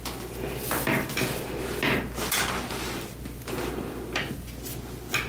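Twisted macrame cord rubbing and swishing as hands pass the strands over and under and pull a square knot tight, a handful of faint short swishes.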